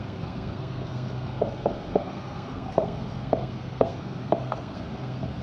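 Marker pen tapping and stroking on a whiteboard as words are written: about a dozen short, sharp strokes from about one and a half seconds in, over a steady low hum.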